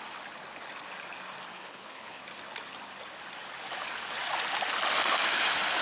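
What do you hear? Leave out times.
Small waves washing onto the shore with a steady hiss.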